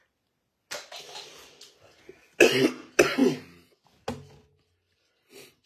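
A man coughing in a series of short bursts, the two loudest about halfway through, with some throat clearing and fainter coughs near the end.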